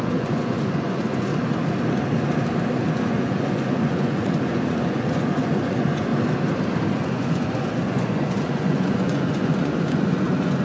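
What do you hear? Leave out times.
Steady road and engine noise of a truck heard from inside the cab while driving along a highway, even and unchanging throughout.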